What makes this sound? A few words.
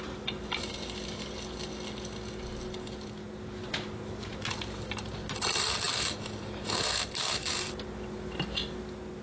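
coffee grinder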